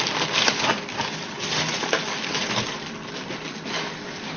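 Packing paper crinkling and rustling in short bursts as it is handled and pulled off a boxed item, busiest over the first few seconds, then thinning out.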